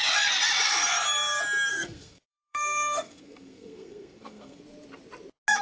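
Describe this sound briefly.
White roosters crowing: several long crows, one after another, with softer chicken calls between them.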